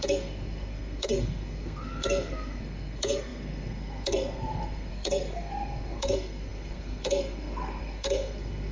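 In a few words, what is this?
clock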